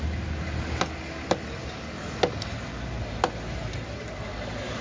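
A large curved fish knife chopping through a trevally on a thick wooden cutting board: four sharp knocks, unevenly spaced, with a few fainter ticks between, over a steady low rumble.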